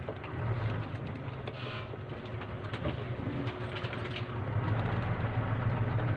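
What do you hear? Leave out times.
Bus engine and road noise heard from inside the passenger cabin.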